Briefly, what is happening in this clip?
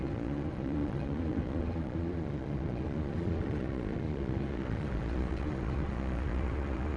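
Steady engine and road noise of a moving motor vehicle: a continuous low rumble and hum that holds an even level.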